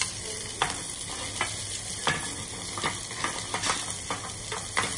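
Bacon, button mushrooms and whole cherry tomatoes sizzling in olive oil in a frying pan. A metal spoon stirs them, clicking and scraping against the pan again and again.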